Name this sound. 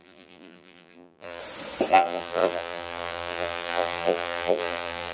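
frying pan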